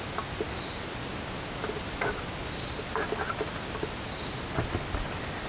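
A few soft taps and clicks as a paint-filled plastic cup and a small canvas are flipped over and set down on the work surface, over a faint steady hiss.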